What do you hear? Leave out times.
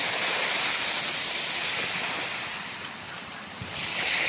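Small waves breaking and washing up a pebbly beach.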